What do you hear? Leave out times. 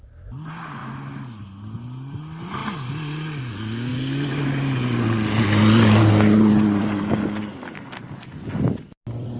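Volkswagen Golf Mk3 estate's engine revving up and down as the car is driven on a dirt track, its pitch rising and falling with throttle and gear changes.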